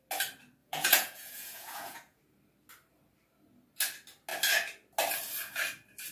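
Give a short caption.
A metal spoon scraping and clinking inside a stainless-steel mixer-grinder jar, scooping out ground red chilli chutney paste.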